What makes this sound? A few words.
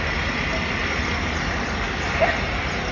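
dog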